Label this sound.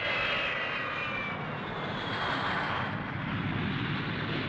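jet engine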